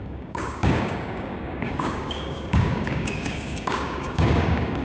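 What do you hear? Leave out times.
A wallball rally.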